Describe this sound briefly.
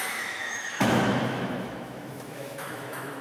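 Table tennis balls clicking off bats and tables in irregular rallies, from several tables playing at once in a sports hall.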